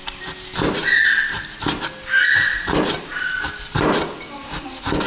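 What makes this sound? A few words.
cleaver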